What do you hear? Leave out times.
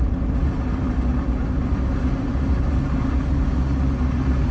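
Steady low rumble of a vehicle driving on a snowy road, engine and tyre noise heard from inside the cabin.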